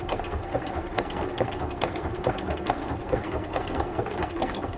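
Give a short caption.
Bernina sewing machine running steadily, sewing a decorative stitch through quilting cotton, with an even clicking rhythm from the needle.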